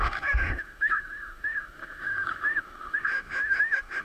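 Snow goose calls: many short, high honks overlapping without a break, with a few low thumps in the first second.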